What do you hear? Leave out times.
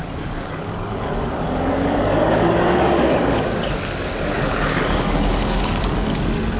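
Wind and road noise from a moving bicycle, picked up by a camera on the handlebars.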